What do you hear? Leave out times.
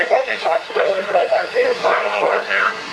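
A man talking over a steady low background hum.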